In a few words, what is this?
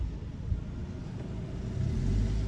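car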